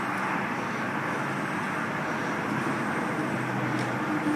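Steady outdoor vehicle noise with a faint low hum.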